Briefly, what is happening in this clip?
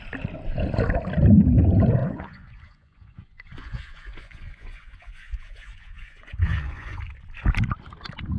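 Underwater sound of a diver breathing through a regulator.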